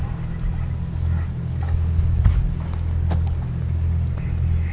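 Insects trilling in one continuous high-pitched tone over a steady low rumble, with a few faint clicks near the middle.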